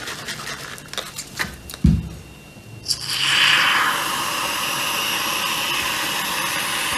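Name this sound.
whipped cream can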